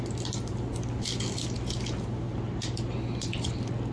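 Plastic wrapper of a chocolate wafer bar crinkling a few times as it is peeled open, over a low steady hum.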